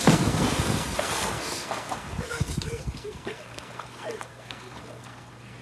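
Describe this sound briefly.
A person jumping into a backyard above-ground pool.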